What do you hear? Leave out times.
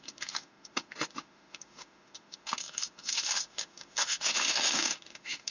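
A stack of trading cards in plastic sleeves and toploaders being shuffled and flipped through by hand.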